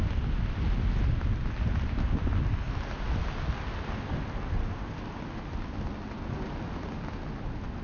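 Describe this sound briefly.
Wind buffeting the microphone in a low, uneven rumble, over a steady hiss of city traffic on wet streets.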